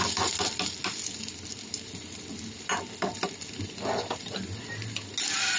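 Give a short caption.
Vegetable-and-minced-meat patties frying in shallow oil in a nonstick pan, a faint crackling sizzle with scattered clicks of a metal fork or spoon against the pan.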